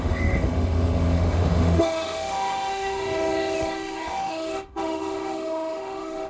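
Heavy truck's diesel engine running with a loud deep drone; about one and a half seconds in, a multi-tone truck air horn takes over, sounding one steady chord for about four and a half seconds with one brief gap before cutting off.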